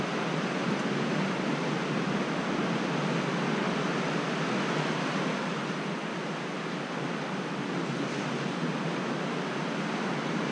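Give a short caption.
Ocean surf washing steadily below sea cliffs.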